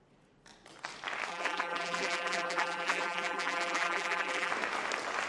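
Audience applause: a few scattered claps about a second in, quickly swelling into steady, dense clapping.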